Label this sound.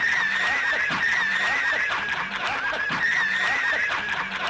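laughter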